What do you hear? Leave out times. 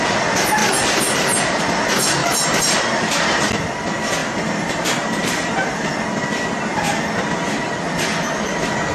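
Continuous machine-shop noise: machinery running with a faint steady whine, overlaid with frequent metallic clanks and rattles as a heavy steel shaft hanging on a crane chain is worked into an old lathe.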